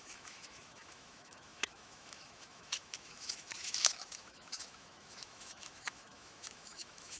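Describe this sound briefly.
Origami paper being folded and pressed into creases by fingers: irregular crisp rustles and small crackles.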